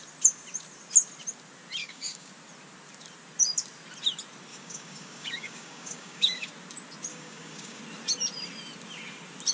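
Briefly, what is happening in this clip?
Small songbirds calling around a seed feeder: many short, high chirps and chip notes scattered throughout, over a low, steady background noise.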